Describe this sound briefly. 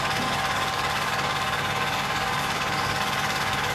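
Film projector running: a steady mechanical hum of motor and mechanism, with several constant tones and no change throughout.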